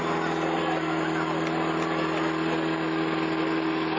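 Portable fire pump engine running steadily at a constant high speed, one even engine tone throughout.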